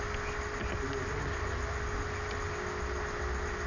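Steady faint background hiss with a low electrical hum and a thin steady tone, and a faint click about a second in.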